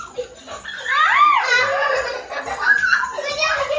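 Children's voices calling out during a game, with one high rising-and-falling call about one and a half seconds in.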